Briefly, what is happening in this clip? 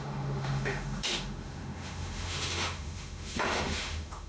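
Handling knocks and clicks from an electric guitar being lifted and strapped on.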